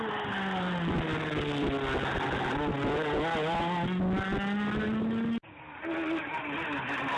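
Rally car engine run hard on a special stage: the engine note dips, then climbs steadily as the car comes on. About two thirds of the way through the sound cuts out for an instant, then more hard-revving engine follows with a wavering note.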